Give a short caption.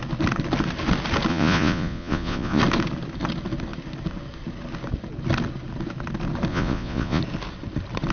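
Mountain bike rattling and clattering over a rough, rocky downhill trail: a dense, continuous stream of knocks and clicks.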